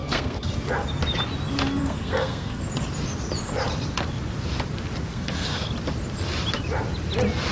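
A dog barking a few times over a low background rumble.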